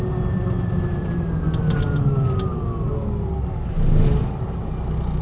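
MAN NG 313 articulated city bus running, a steady low engine drone with a whine that rises quickly, then slowly falls over about four seconds. A few light clicks come about one and a half to two and a half seconds in, and a short louder noise about four seconds in.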